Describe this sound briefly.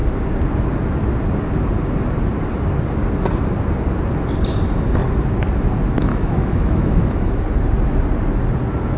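A tennis ball struck by rackets during singles play.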